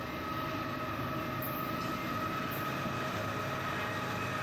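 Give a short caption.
BNSF diesel freight train passing close by.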